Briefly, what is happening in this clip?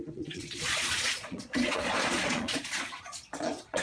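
Water from plastic buckets splashing and sloshing onto a tiled bathroom floor during cleaning, in irregular bursts with short pauses.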